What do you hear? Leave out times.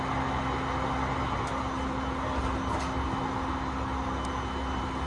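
E721-series electric train running at speed, heard from inside the carriage: steady rolling noise with a constant low hum.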